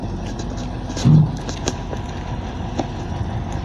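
Truck-mounted crane's diesel engine running steadily, with faint clicks and one brief louder low burst about a second in.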